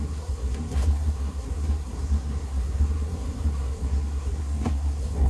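Portable butane gas burners rumbling steadily under pots of boiling instant noodles. A metal ladle clinks lightly against the pot a few times as cooking water is scooped out of the noodles.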